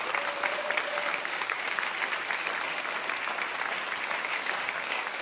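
Audience applauding steadily, a dense, even mass of hand claps.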